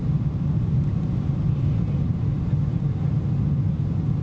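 Steady cabin drone of a Boeing 777-200ER on final approach: engines and airflow heard from inside the cabin as an even, low roar with no changes.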